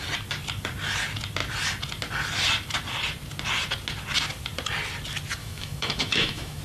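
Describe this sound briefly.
Stiff cardstock being handled, pressed and lifted off a cutting mat: scattered rustling and scraping.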